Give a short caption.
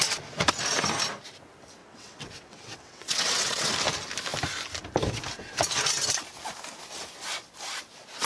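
Camping bedding being laid out in the back of an SUV: a sleeping pad, blanket and sleeping bag rustling and rubbing against the cargo floor, with irregular knocks and bumps of gear.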